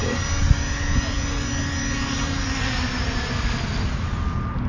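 Quadcopter drone's propellers whining as it comes down and lands, with the pitch sinking slightly. The whine dies away about four and a half seconds in as the motors stop.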